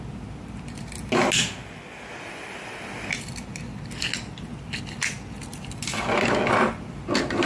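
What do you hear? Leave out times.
Metal knife-shaped gas lighters handled on a table.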